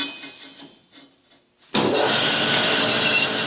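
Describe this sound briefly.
Vertical metal-cutting bandsaw, driven by a 2-horsepower three-phase motor, cutting a block of wood.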